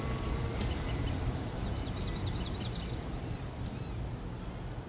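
Birds chirping over a steady hiss of splashing water, with one quick warbling trill about two seconds in.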